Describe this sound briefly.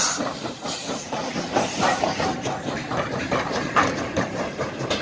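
Soviet class L (Л-5248) steam locomotive pulling away.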